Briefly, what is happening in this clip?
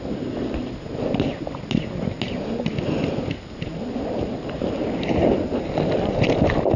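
Dry grass and gear rustling and crunching close to the microphone as a player crawls, with sharp cracks of airsoft gunfire.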